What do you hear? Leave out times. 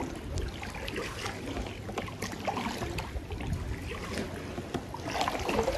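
Kayak being paddled: water splashing and sloshing.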